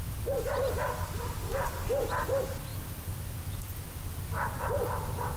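A dog barking faintly in short bursts of two or three barks, with pauses of a second or two between them, over a steady low rumble.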